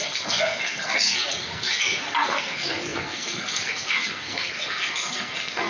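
Hail falling: a dense, irregular patter of small hard clicks and hits over a steady hiss.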